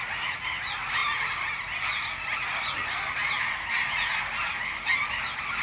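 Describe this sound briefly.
A large flock of birds calling together: a dense, continuous chatter of many overlapping calls.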